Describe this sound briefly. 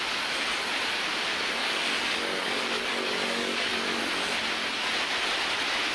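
Oxy-acetylene welding torch, its acetylene from a carbide generator, burning with a steady loud hiss as the flame heats an aluminium crankcase for a weld repair.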